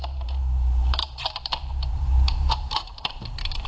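Hand ratchet clicking in short irregular runs as the E-Torx bolts holding the fuel rail are undone, over a low steady hum.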